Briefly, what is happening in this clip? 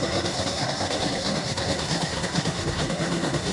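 Steam traction engine pulling a plow under load.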